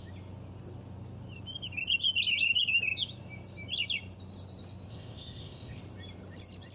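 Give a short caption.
Songbirds singing in repeated bouts of high chirps and trills, several overlapping at times, with short quiet gaps between phrases.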